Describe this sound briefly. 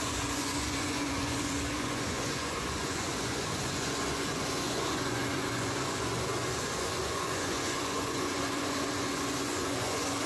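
Handheld hair dryer blowing steadily, a rushing airflow with a faint motor hum.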